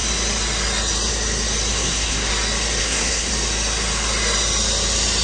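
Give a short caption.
Craftsman cordless drill spinning a scrub brush against cloth car-seat upholstery, a steady whir with brushing.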